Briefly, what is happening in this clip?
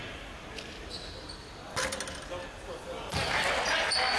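Basketball bouncing on a hardwood court a few times at uneven intervals.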